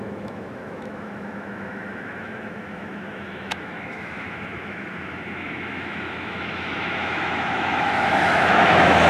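A car approaching on the highway, its tyre and engine noise growing steadily louder until it passes close near the end. There is one sharp click about three and a half seconds in.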